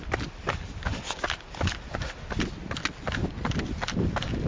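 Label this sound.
footsteps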